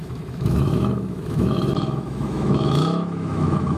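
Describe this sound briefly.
Ford Mustang GT's 5.0 V8 exhaust, recorded close to the tailpipe: idling.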